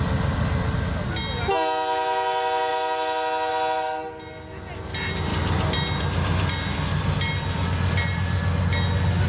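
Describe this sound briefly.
Union Pacific diesel locomotive's air horn, a chord of several tones, sounding the long-long-short-long grade-crossing signal: two long blasts, a short one.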